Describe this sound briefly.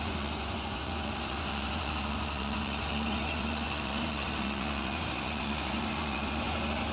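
Heavy diesel truck engine running steadily, with a regular low throb under it.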